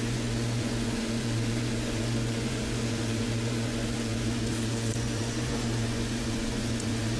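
Steady low mains hum from a step-down transformer, with a couple of faint clicks from the burst electrolytic capacitor being handled.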